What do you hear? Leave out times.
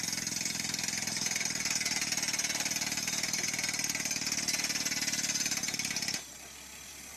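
Pneumatic crawler rock drill drilling into rock, a loud, steady clattering din of the drill and its compressed air.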